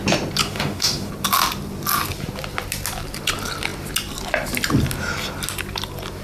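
Crab shell being cracked and pulled apart by hand and eaten: an irregular run of sharp crunches and snaps.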